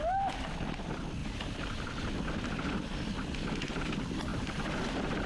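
Wind buffeting the microphone and the rumble of a mountain bike riding fast over a rough dirt single-track trail, with a few sharp rattles about four seconds in.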